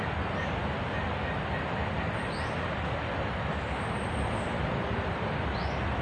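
Steady forest background noise with a low rumble, and a few faint, short high chirps from small birds scattered through it.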